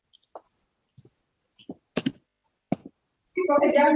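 A few sharp, isolated computer-mouse clicks spread over the first three seconds, the loudest a little over two seconds in. Near the end a voice is briefly heard.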